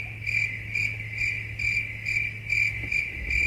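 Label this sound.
cricket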